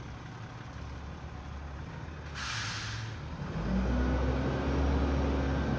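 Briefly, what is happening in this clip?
Diesel garbage truck working along the street: its engine runs and revs.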